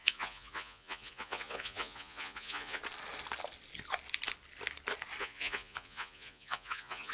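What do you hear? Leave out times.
Close-miked chewing of slippery raw aloe vera gel: many quick, irregular wet mouth clicks and smacks.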